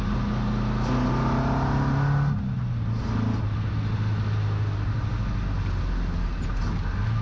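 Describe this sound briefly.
Ford Escort Mk1's four-cylinder engine heard from inside the cabin while driving.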